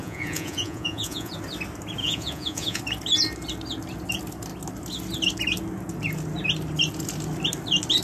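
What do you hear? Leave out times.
A group of ducklings peeping constantly while they feed, many short high peeps overlapping, with a few sharp clicks from bills pecking at the food.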